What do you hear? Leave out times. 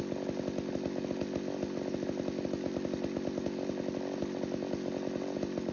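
Homelite Super XL 925 82cc two-stroke chainsaw, just started.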